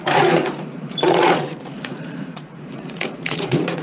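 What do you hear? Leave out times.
Steel tools prying and scraping at the stuck steel laminations of a small range hood fan motor's core: irregular metallic clinks and scrapes, with a few sharper knocks spread through, as the laminations resist coming out.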